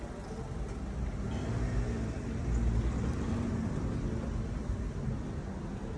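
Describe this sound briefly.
Street traffic: car engines running in slow traffic along a cobbled street, a steady low rumble.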